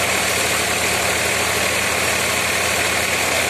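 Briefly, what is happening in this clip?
Tractor-driven Swan Agro paddy thresher running steadily under load: the tractor engine's even beat under the constant rush of the threshing drum and blower as paddy is fed in and chaff is blown out of the chute.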